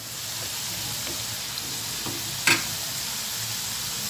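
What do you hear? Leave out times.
Potato chunks deep-frying in plenty of hot oil in a steel wok.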